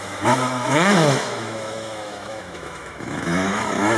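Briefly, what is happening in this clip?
Yamaha YZ125 two-stroke motocross bike revving hard and backing off again and again as the rider works the throttle over jumps and through turns. The engine pitch climbs and drops many times, and the sound grows and fades as the bike comes near and moves away.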